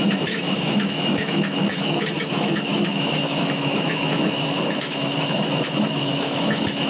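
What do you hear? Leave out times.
Areca nut peeling (dehusking) machine running steadily: its electric motor and blower give a constant whine, over a dense, continuous rattle of nuts and husk being beaten and thrown out.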